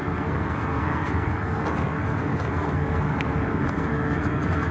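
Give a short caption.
Farm tractor engines running steadily: a continuous drone with a held hum, and a few light clicks.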